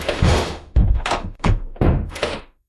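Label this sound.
thuds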